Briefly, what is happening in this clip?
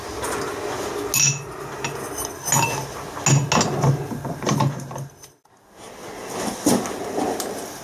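Irregular metallic clinks and knocks from a lathe's four-jaw chuck being worked by hand: an aluminium disc is set against the jaws with thin aluminium packing strips, and the chuck key is turned in the jaw screws. The clinks come in short clusters.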